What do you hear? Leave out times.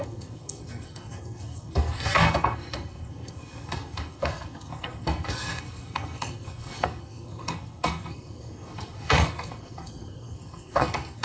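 Hands seasoning a raw whole chicken and handling bowls on a kitchen counter: soft rubbing and handling noise broken by four sharp knocks.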